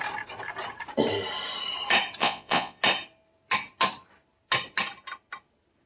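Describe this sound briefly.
Impact wrench hammering as it drives the forcing screw of a Snap-on ball joint press on a Dana 60 steering knuckle, pushing a ball joint.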